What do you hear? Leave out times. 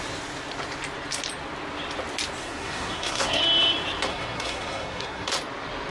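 Small black cylindrical lottery tokens clicking and clacking against each other and the tabletop as they are taken by hand from a cloth bag and set down in a pile, in irregular scattered clicks.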